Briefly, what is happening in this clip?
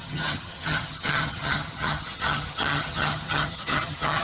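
Steam locomotive chuffing as it pulls away.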